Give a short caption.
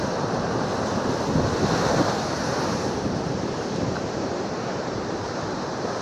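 Storm surf on a rough sea: waves breaking and foam rushing up over a tiled promenade in a steady wash.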